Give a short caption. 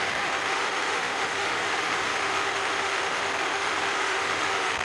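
Electric motor and propeller of an FPV RC plane in cruising flight, a steady hum over a constant hiss.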